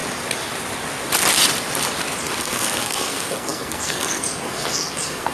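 Steady hiss of rain falling. About a second in comes a brief, loud rustle of hands and a trowel working potting soil, and in the second half a few short, high chirps.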